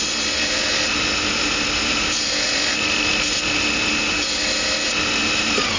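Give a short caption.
Electric bench belt grinder running steadily while a steel bolt head is pressed against the abrasive belt, grinding its raised markings flat.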